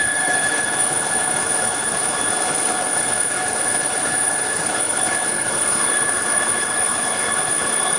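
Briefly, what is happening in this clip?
Helicopter turbine and rotor heard from inside the cabin as it lifts off and climbs away: dense, loud, even engine and rotor noise with a steady high-pitched turbine whine over it.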